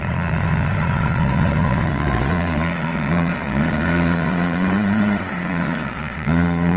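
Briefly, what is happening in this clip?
Off-road 4x4's engine revving under load as it climbs a steep, muddy bank.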